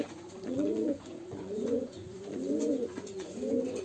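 Domestic pigeon cooing: a run of short coos, each rising and falling in pitch, following one another without a break.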